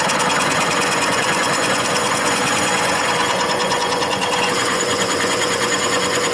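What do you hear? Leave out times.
Milling machine spindle turning a custom-ground fly cutter as it cuts a chamfer into a connecting rod's big-end bore: a steady machining sound with a fast, even rhythmic chatter from the cutter and a steady hum underneath.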